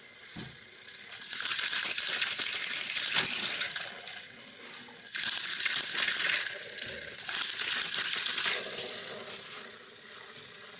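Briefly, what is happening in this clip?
Battery-powered plastic toy train engines grinding and rattling, their motors and gears running while the wheels spin against the plastic track as the two engines push head-to-head.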